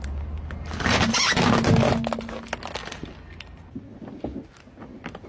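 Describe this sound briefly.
Car tyre rolling over a rubber squeaky chicken toy: a crunching burst.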